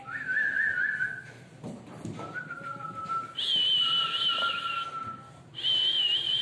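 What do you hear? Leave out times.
Person whistling a series of long, wavering notes.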